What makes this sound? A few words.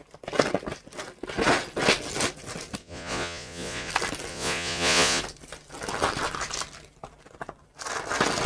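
plastic bag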